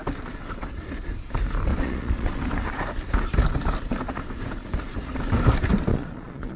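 Mountain bike riding down a dirt and rock trail: a steady rush of tyre and air noise with many small knocks and rattles from the bike over the bumps.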